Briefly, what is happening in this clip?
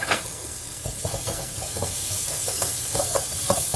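Black plastic spatula stirring and scraping diced vegetables around a non-stick wok, over a steady sizzle of frying in oil.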